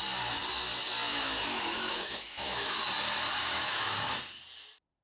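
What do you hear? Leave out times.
Angle grinder with a cutting disc cutting through the sheet-metal roof of a truck cab, its motor pitch wavering as the load changes.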